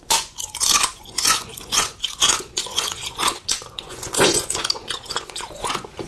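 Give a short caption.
Close-miked chewing of strawberry tanghulu: the hard candied-sugar shell cracks and crunches between the teeth in quick, irregular crackles, over the softer chewing of the fruit.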